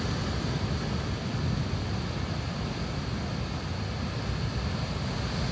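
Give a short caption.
Rough sea surf breaking and surging against rocky sea cliffs, a steady rushing noise, with wind rumbling on the microphone.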